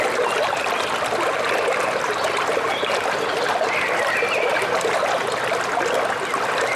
Sirutėnai, Lithuania, at streamlet
standing at the small streamlet
Utenos rajono savivaldybė, Utenos apskritis, Lietuva, 29 May, ~17:00